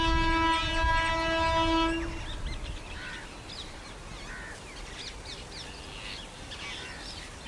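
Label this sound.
train horn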